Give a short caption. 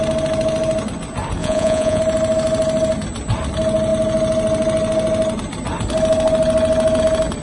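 Automatic rotating-head sewing machine stitching leather.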